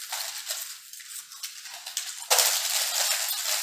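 Small plastic Lay's potato chip packets crinkling as they are handled, with light crackles at first and then, about two and a half seconds in, a sudden louder stretch of dense rustling as a packet is pulled open.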